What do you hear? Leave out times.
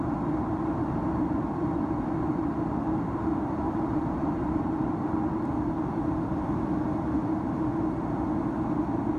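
Boeing 767-300ER in flight heard from inside the cabin: a steady drone of engine and airflow noise with a constant hum running through it.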